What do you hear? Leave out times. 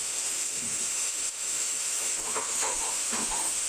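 Pieces of lamb neck and sliced onions sizzling steadily in hot fat as they brown in a pan.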